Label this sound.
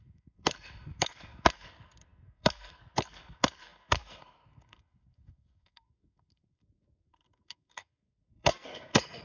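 gunshots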